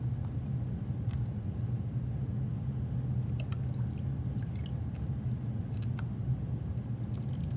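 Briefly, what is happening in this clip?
Water drizzled from a small glass cup onto a modeling-clay model in a foil pan: faint scattered drips and light splats, over a steady low hum.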